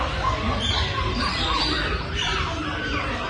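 Young Pekingese puppies squeaking and whining at play, many short high-pitched cries overlapping and rising and falling in pitch.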